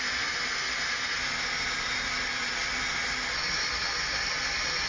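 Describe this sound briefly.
Tornos GT32 Swiss-type CNC lathe machining a brass part.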